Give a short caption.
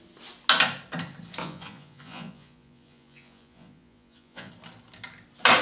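Irregular knocks, clicks and short sliding scrapes of an aluminium jig rail being shifted and adjusted with a screwdriver on a bandsaw table.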